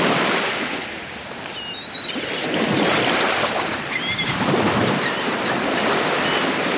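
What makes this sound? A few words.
ocean waves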